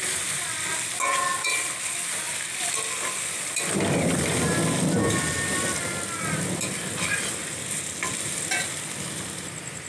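Diced potatoes and sliced onions sizzling in oil in a wok (kadai), stirred with a spatula that clicks and scrapes against the pan now and then. About three and a half seconds in, a low rumble of thunder rolls in for about two seconds and dies away.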